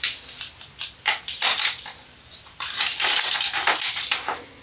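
Jewelry being handled and swapped: faint, irregular light clicks and rustles, bunched about one and a half seconds in and again from about three to four and a half seconds in.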